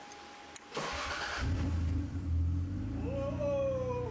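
Toyota Cressida's inline-six cranked by the starter about a second in and catching, then idling steadily, with a tone that rises and falls over it near the end. The engine is running on soybean vegetable oil in place of engine oil.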